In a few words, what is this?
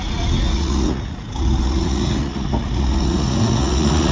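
truck engine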